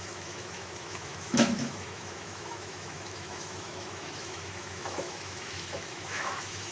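Hot jaggery syrup simmering in a frying pan with freshly boiled rice, a slotted metal spoon stirring it in; a sharp metal clack against the pan about one and a half seconds in.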